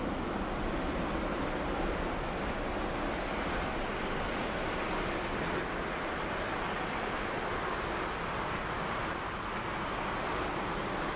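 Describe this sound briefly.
Boeing 787-9 jet engines at takeoff power.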